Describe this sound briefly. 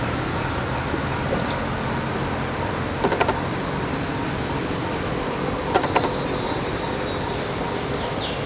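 Tropical forest ambience.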